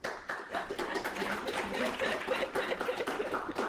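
A small room audience clapping, a short round of applause that starts a moment in and stops near the end, with a little laughter mixed in.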